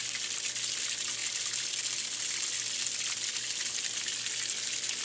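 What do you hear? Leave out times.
Water from a garden hose gushing out of a Bravo I sterndrive around its stainless four-blade propeller and splashing onto grass, a steady hiss that slowly grows louder.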